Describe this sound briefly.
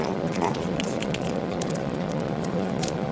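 Chihuahua puppies scuffling and play-wrestling on a padded dog bed: soft rustling, light scratching and many small clicks.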